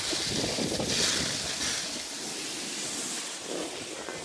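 Wind buffeting the microphone with the hiss of skis sliding over packed snow, swelling and easing as the skiers move down the slope.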